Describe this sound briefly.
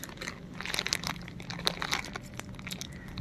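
Rustling and crackling as a bag of crunchy gram flour snacks is handled, many small sharp clicks.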